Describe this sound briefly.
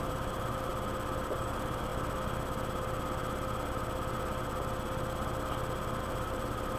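Steady electrical hiss and hum from a low-grade webcam microphone, unchanging throughout.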